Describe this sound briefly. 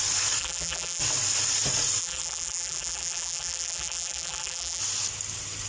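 Sliced mushrooms, red onion and chilies sizzling as they fry in a nonstick pan, with a few faint knocks of a spatula stirring them.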